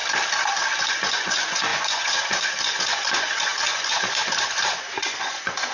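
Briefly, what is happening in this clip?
Scrambled eggs being stirred in a stainless steel saucepan over the heat, the utensil scraping and clinking against the pan in quick, continuous strokes.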